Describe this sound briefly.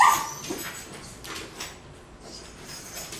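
Small dog whining and yipping.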